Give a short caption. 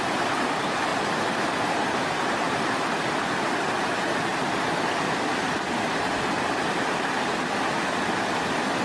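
Small waterfall pouring over rocks close by: a loud, steady, unbroken rush of water.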